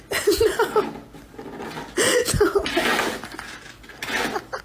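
A person laughing in quick short bursts, mixed with rustling and crunching of a cardboard box caving in under a cat's weight.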